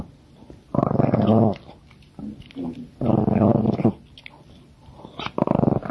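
Chihuahua growling in a series of low growls, four or five in all, each under a second, with short pauses between them.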